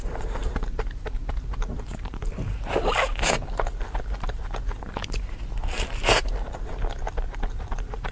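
Eating sounds of a cream puff being bitten and chewed, with soft mouth clicks and a few sharper noisy bursts about half a second, three and six seconds in.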